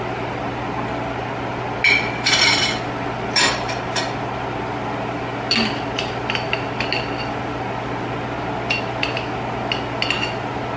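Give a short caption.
Glass olive jars handled on a stone countertop: separate knocks and ringing clinks of glass. Clusters of small clicks come as olives tip out of the jar into a wooden bowl.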